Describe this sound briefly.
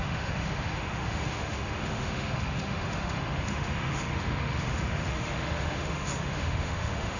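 Steady low rumble of a twin-engine jet airliner's engines at idle as it sits on and turns on the runway. Faint bird chirps and rapid high insect-like ticking sound over it.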